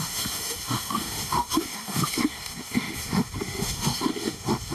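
Lion growling in a run of short, rough, low pulses while feeding: a warning to a lioness coming near the meat.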